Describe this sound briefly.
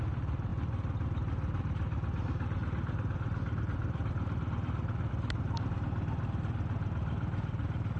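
Steady drone of a Kubota RT-120 Plus single-cylinder diesel two-wheel tractor pulling a loaded trailer along a rough dirt track, heard from close behind.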